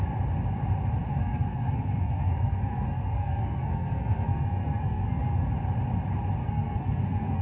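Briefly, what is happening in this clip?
Loud passing train.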